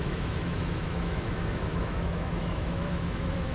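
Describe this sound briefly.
Gas-engine inflator fan running steadily with a low hum, blowing air into a hot air balloon envelope.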